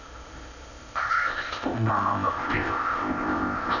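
Voices start suddenly about a second in, high-pitched wavering calls among them, like children talking and calling out.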